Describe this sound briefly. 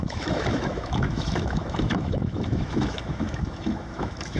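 Water splashing and sloshing irregularly against a plastic sit-on-top kayak's hull as it is paddled across choppy sea.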